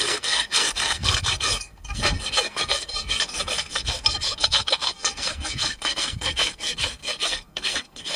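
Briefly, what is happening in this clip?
A few sharp hammer taps.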